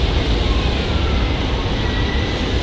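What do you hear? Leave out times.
SEPTA Regional Rail electric commuter train rolling past along the platform as it arrives, a steady low rumble of the cars and wheels.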